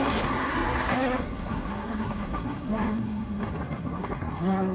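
Car engine revving hard under acceleration, its pitch climbing several times.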